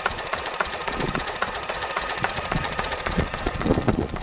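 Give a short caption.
Slavia D8 8 hp stationary engine catching.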